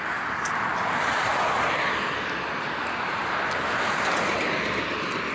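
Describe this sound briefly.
Road traffic.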